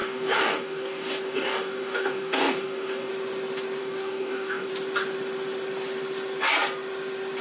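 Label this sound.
metal parts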